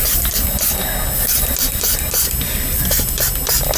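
Hand-pumped spray bottle of hair refreshing spray squirted rapidly onto hair, a quick run of short sprays, about four a second.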